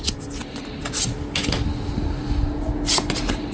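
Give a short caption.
Magic: The Gathering token cards being flipped through by hand one at a time, each card slid off the stack: soft, irregular card slides and light taps.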